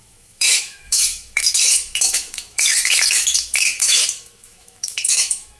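Flat spatula scraping and clinking against a metal wok as a dried red chilli is stirred in hot mustard oil, with the oil sizzling. This is the tempering (phoron) at the start of the dish. The noise comes in irregular bursts from about half a second in.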